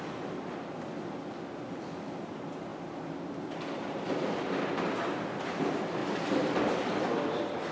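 Steady background room noise in a large lecture hall, with no clear speech, getting a little louder and busier about three and a half seconds in.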